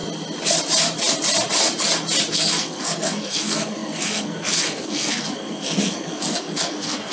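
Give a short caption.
Silicone pastry brush spreading melted butter over a raw sheet of börek dough in a round metal tray.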